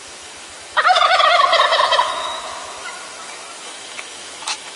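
Wild turkey tom gobbling once, a rapid rattling call that starts about a second in and trails off after about a second and a half. A few faint clicks follow near the end.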